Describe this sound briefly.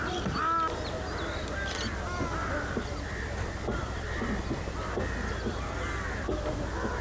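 A flock of gulls calling, faint.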